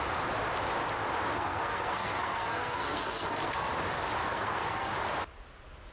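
Steady outdoor rustling noise with small birds chirping high over it. The noise drops abruptly about five and a half seconds in, leaving a much quieter background.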